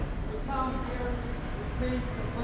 London Derry Street - Extinction Rebellion demonstration
Extinction Rebellion demonstration: Requiem for a Dead Planet “Newspapers – Tell the Truth”
In London – outside Northcliffe House, Derry Street, which is where the Independent, The Daily Mail, The Mail on Sunday, London Live, the Evening Standard and the Metro are all based.